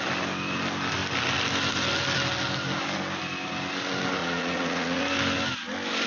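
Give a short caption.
Backpack brush cutter engine running at high throttle while its spinning nylon line sweeps cut grass and leaves off a concrete road.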